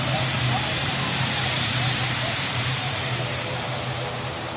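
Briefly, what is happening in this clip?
A TruJet turboprop airliner at takeoff power.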